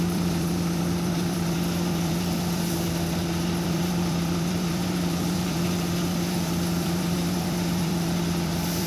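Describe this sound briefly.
Tractor-driven groundnut thresher running steadily with the tractor engine, one continuous loud drone with a strong low hum, while bundles of peanut plants are fed into it.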